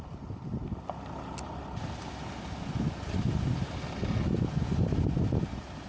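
A 2008 Dodge Ram 2500 pickup with a 5.7 L V8 gas engine drives slowly over gravel, with wind gusting on the microphone as a low, uneven rumble that swells and fades.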